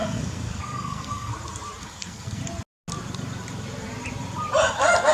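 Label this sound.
rooster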